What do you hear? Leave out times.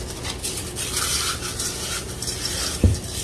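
Ritz crackers being crushed by hand in a bowl: faint, irregular crunching and crumbling.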